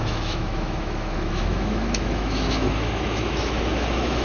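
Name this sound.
telehandler engine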